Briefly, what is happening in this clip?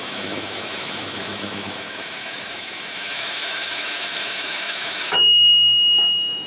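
Ultrasonic cleaner bath running, a steady fizzing hiss from the cleaning fluid with a low hum underneath that drops out and comes back.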